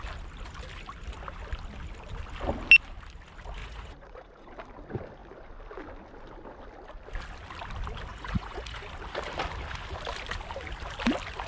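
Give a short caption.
Wind rumbling on the microphone and small waves splashing against shoreline rocks.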